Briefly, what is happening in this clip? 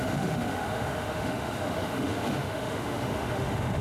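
JR East 209 series electric commuter train moving off past the platform: a steady running rumble of wheels on rail.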